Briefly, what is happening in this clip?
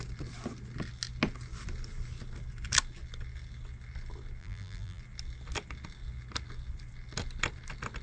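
Light metallic clicks and taps as fingers work the cast steam chest cover loose from the valve chest of a Stuart 10V vertical steam engine.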